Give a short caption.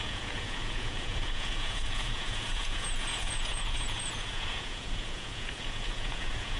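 Mountain bike riding fast down a rocky dirt singletrack: steady rumble and hiss of tyres over dirt and wind on the mic, with the bike rattling.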